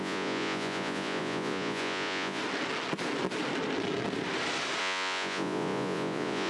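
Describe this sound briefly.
Fireworks display.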